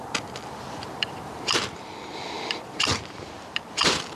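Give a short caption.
Knife blade scraped hard down a ferrocerium fire steel rod, striking sparks onto wood-fibre tinder.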